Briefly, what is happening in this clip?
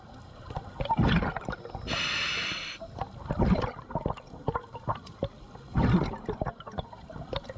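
Scuba diver breathing through a regulator underwater.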